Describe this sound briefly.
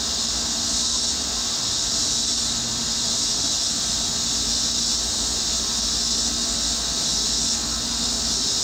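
Chorus of insects.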